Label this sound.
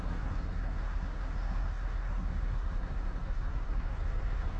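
truck engine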